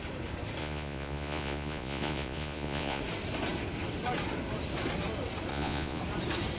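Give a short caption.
Freight cars rolling past: a steady rumble of steel wheels on rail.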